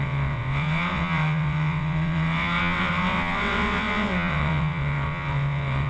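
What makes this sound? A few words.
kart engine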